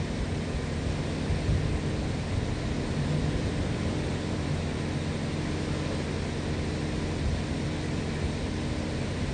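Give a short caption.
Steady car-repair-shop background noise: an even rushing hiss with a low hum, and a few faint knocks.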